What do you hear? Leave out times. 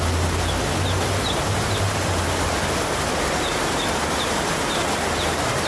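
Outdoor ambience.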